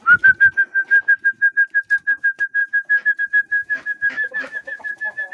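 A person whistling a fast trill on one steady high note for about five seconds, sliding down in pitch at the end, calling the pigeons down to the feed. Pigeon wings flutter alongside.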